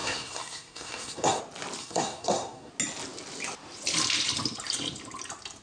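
A fork clicking and scraping against a ceramic bowl as it mixes cottage cheese, then, about halfway through, water splashing into a sink as the soaking water is poured off raisins through a sieve.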